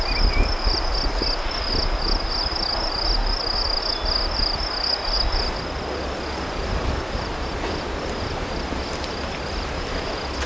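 An insect chirping in a fast, steady pulse over faint outdoor background noise; the chirping drops to a fainter level about halfway through.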